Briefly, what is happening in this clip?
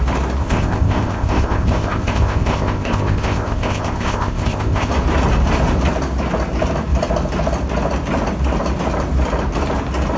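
Water-powered wooden gristmill machinery running: wooden cog wheels, lantern gears and millstones turning with a steady rumbling clatter.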